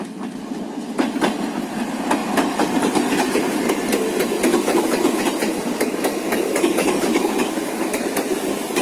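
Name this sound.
train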